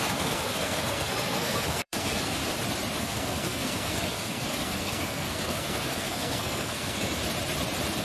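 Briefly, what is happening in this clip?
Rushing water of a monsoon-swollen seasonal stream or waterfall: a dense, even, steady noise.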